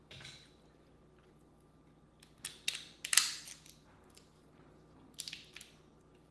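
Boiled crawfish shells cracking and crackling as they are twisted and pulled apart by hand. The loudest bout comes about two and a half seconds in, and a shorter one comes near the end.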